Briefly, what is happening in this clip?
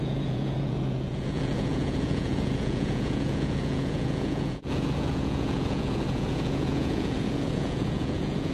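Robinson R44 Raven II helicopter heard from inside the cabin in flight: a steady drone of engine and rotors with a strong low hum, broken by four brief dropouts.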